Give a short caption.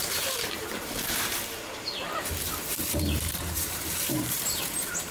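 Dry corn husks rustling and cobs knocking as ears of dried corn are handled and hung on a bamboo rack, a few separate knocks.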